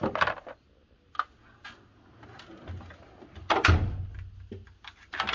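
Steel tool-cabinet drawers being slid open and shut, with a run of clunks and rattles from the drawers and the tools inside them. The loudest clunk comes about three and a half seconds in, and a quick cluster of rattling knocks follows near the end.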